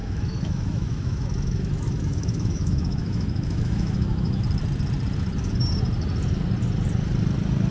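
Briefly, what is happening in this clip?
Busy street traffic of motorcycles and motorcycle tricycles running at low speed in a crowd, a steady low rumble without a break.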